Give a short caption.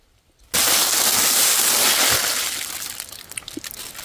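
Handling noise from a spit-roasted rat and the plastic bag beside it.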